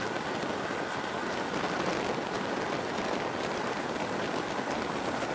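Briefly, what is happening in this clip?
A moving train's running noise heard at an open coach window: a steady rush of wind over the microphone mixed with the rumble of wheels on the track.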